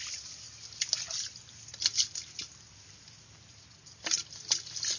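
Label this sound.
mud squelching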